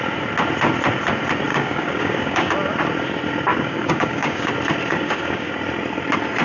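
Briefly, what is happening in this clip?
Crinkle-cut knife chopping raw potatoes into wavy chips on a cutting board.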